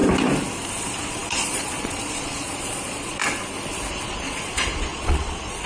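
A wok of thick red spice paste cooking on a gas stove with a faint steady sizzle, broken by a handful of sharp clicks and knocks a second or two apart.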